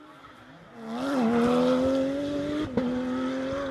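Porsche 911 GT3 rally car's flat-six engine pulling hard, getting loud about a second in and holding a slowly rising note. Near three seconds in there is a sharp crack and a small drop in pitch before it climbs again.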